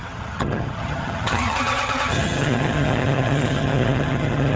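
A car door shuts with a thump about half a second in. A second later the first-generation Toyota Sequoia's 4.7-litre V8 cranks and catches, then settles into a steady idle.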